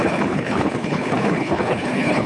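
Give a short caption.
Express passenger train running at speed, heard from inside a coach: a steady rumble of wheels on the rails.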